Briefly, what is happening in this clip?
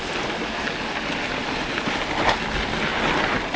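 Mountain bike riding over a dirt trail: a steady rush of wind on the microphone with tyres crunching over the dirt and gravel, and a few sharper clicks and knocks from the bike.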